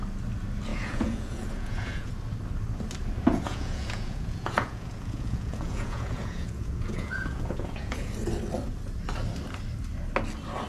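Wooden spoon stirring thick curry in a clay pot, with a few sharp knocks of wood on the pot, over a steady low hum.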